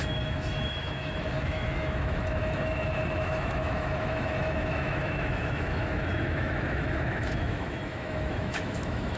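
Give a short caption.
Steady low rumble of distant airport and road traffic, with a faint steady hum running through it.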